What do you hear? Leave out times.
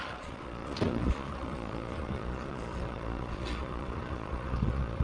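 Metal pen gates clanking and knocking as cattle are handled.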